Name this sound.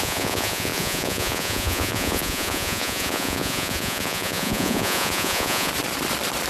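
rain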